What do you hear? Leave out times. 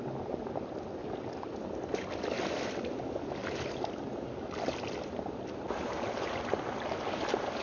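Water sloshing and splashing continuously, with irregular sharp splashes or knocks.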